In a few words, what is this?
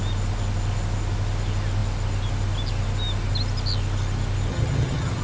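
bird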